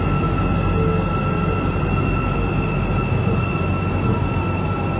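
Metro train running, heard from inside the car: a steady rumble with a steady high-pitched whine over it.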